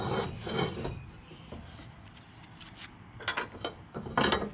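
Square steel tube being slid into a truck's trailer-hitch receiver: metal scraping and clunking against metal, loudest in the first second, quieter for a while, then a few sharp knocks near the end as it is pushed home.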